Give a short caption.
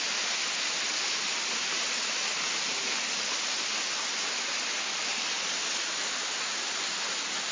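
Small waterfall rushing steadily over rocks into a creek, an even hiss of falling water.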